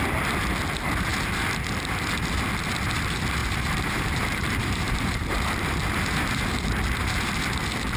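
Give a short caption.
Gale-force mountain wind blowing across a GoPro's microphone.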